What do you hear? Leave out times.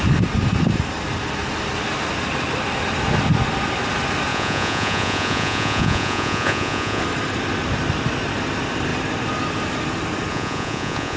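A 2010 Ford F-150's 4.6-litre Triton V8 idling.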